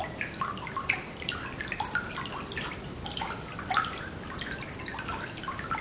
Lithuania, country, under the bridge
as waters flow under the little bridge...